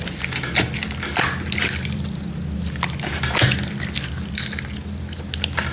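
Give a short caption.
Hands squeezing and kneading glossy clear slime mixed with beads, buttons and glitter.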